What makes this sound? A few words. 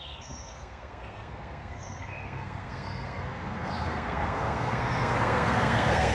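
car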